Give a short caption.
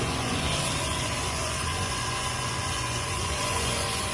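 Log band sawmill running, its saw head cutting steadily along a log as it travels down its track.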